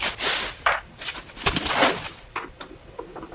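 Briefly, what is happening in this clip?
Screwdriver backing out the screws of a metal inverter casing, with scattered clicks, scrapes and rattles of the tool and the cover being handled.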